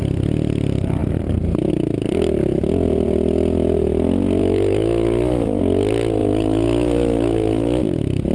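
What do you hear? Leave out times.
Off-road vehicle engine running under load across soft sand, heard from the rider's helmet, its revs rising and falling several times.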